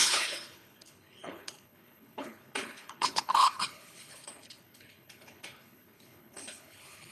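Metal disks and parts of a fluid head being handled and pressed down onto their pillars. A burst of scraping rustle at the start is followed by a cluster of sharp clicks and knocks, one with a short metallic ring about three seconds in, then fainter handling noise.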